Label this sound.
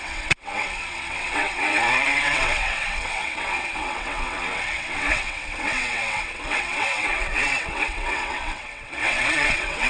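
motorcycle engine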